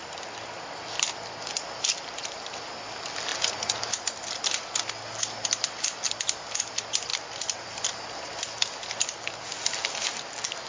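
Webbing tree strap being wrapped around a pine trunk and pulled tight by gloved hands: an irregular run of sharp clicks and scratches of strap and gloves on rough bark, thicker in the second half.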